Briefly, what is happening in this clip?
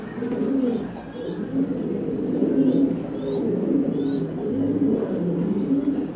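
Domestic pigeons cooing continuously, low rolling coos overlapping one another. A male with puffed neck feathers and dragging tail is strutting in the bow-coo courtship display.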